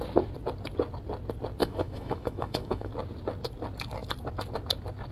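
A person chewing food, with quick wet mouth clicks and smacks several times a second.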